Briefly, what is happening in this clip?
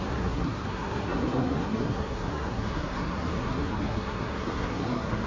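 Merced River whitewater rushing down a granite cascade above Vernal Fall, swollen with snowmelt: a loud, steady rush of water.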